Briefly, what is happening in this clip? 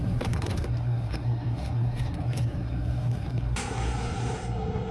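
Plastic food packaging crinkling and rustling as items are handled in an open refrigerator, in scattered bursts over a low steady hum.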